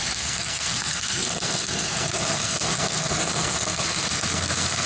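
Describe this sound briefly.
Chicken drumsticks sizzling on a barbecue grill: a steady sizzle with a few faint pops.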